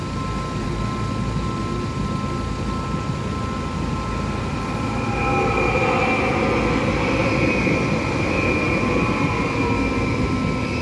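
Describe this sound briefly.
Stadler FLIRT electric multiple unit train passing on the rails.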